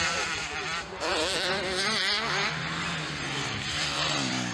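Motocross bike engines revving, their pitch rising and falling quickly with the throttle; from about halfway a second engine holds a steadier, lower note underneath.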